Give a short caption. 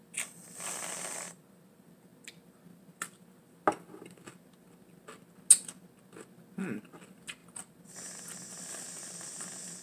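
Scattered clicks and taps of a plastic fork against a glass pickle jar and a foil-covered tray.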